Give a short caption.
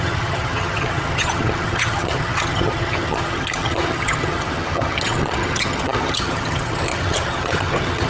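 Close-miked mouth sounds of a person biting and chewing grilled pork belly and rice: many short sharp wet clicks and smacks in irregular succession. A low steady hum runs underneath.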